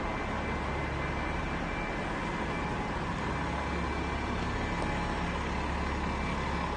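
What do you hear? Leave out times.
City street traffic: heavy vehicles' engines running close by over a steady wash of road noise.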